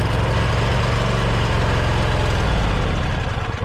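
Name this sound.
lawn mower engine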